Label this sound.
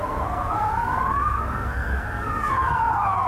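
siren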